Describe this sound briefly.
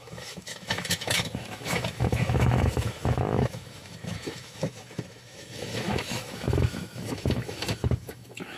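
A new cabin air filter being worked by hand up into its plastic housing behind the glovebox.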